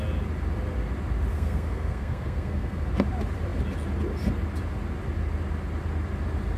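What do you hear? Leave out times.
Steady low rumble inside an Infiniti Q50 Red Sport 400 cruising on a snow-covered highway: road, tyre and wind noise mixed with the engine, with no change in speed or revs.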